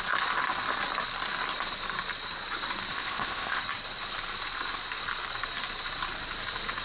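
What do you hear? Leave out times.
Evening insect chorus: a steady high-pitched drone that holds throughout.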